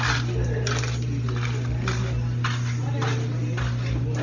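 Scattered light clinks and knocks of pots and dishes, about seven in all, over a steady low hum.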